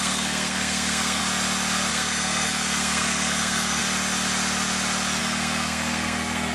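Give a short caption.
Electric hammer drill running steadily against concrete.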